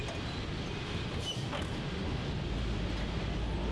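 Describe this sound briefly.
Car assembly-line factory ambience.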